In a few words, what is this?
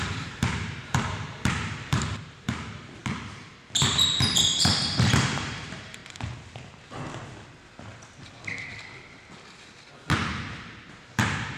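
basketball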